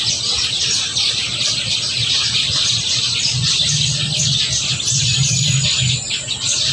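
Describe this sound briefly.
Garden ambience: birds chirping now and then over a steady high hiss, with a low rumble underneath and a few faint clicks.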